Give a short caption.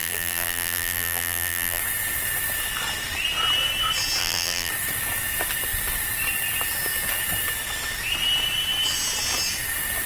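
Tropical forest insects calling.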